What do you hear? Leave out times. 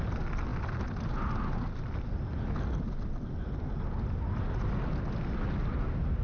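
Wind buffeting the microphone of a camera on a mountain bike riding fast downhill, mixed with the rumble of knobby tyres on a dirt trail. Loud and steady.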